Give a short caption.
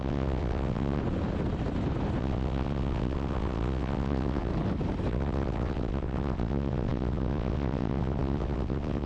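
Steady rush of wind on the microphone and road noise from a motorcycle riding at road speed.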